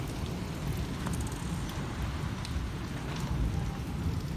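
Steady rain falling, with a low, uneven rumble underneath and a few faint drip ticks.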